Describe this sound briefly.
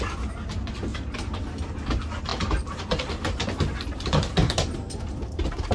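Two dogs playing on a wooden deck: an irregular patter of claws and paws clicking and tapping on the boards.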